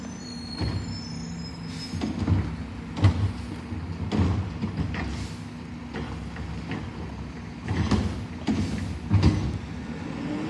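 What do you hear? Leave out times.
Garbage truck working at a distance: its engine runs steadily.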